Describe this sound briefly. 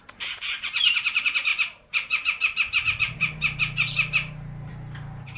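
Cucak jenggot (grey-cheeked bulbul) singing in full voice.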